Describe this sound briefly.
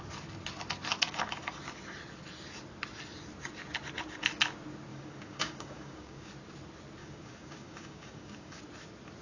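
Pressed powder blush being scraped and crumbled in its plastic compact with the tip of a pair of scissors and a stick.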